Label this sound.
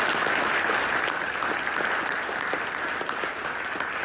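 applause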